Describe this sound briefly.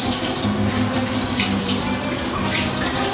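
Steady rushing, hissing noise, like running water, with a low droning hum underneath that breaks on and off.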